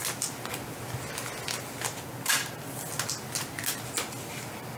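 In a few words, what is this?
trading cards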